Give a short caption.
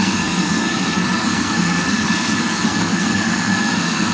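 Homemade oil-burner furnace running with its air blower: a steady rushing noise with a thin, steady whine over it.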